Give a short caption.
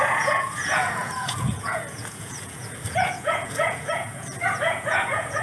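Chickens calling in the distance: runs of short repeated clucks, with a rooster crowing.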